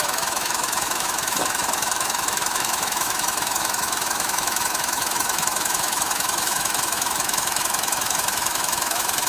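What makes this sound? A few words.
tractor engine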